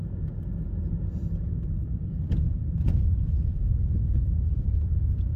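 Car heard from inside the cabin: a steady low rumble of engine and tyres as it rolls slowly forward, with two sharp clicks about two and a half seconds in, after which the rumble grows a little louder.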